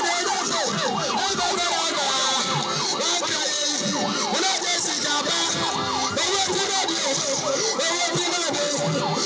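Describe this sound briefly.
Several vehicle sirens sounding together, each in quick, repeated rising-and-falling glides that overlap steadily, with voices underneath.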